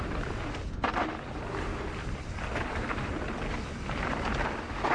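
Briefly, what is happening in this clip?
Mountain bike riding fast down a rocky trail: heavy wind buffeting on the microphone over the rumble of tyres on stone, with frequent knocks and rattles from the bike as it hits rocks.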